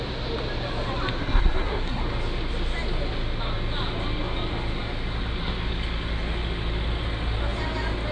Kaohsiung International Airport, Taiwan - walking into the cabin
From the airport departure lounge, Towards the airport and into the cabin
Siaogang District, Kaohsiung City, Taiwan